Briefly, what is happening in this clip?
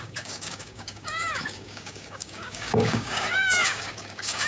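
Kitten mewing: about four short high-pitched mews that rise and fall in pitch.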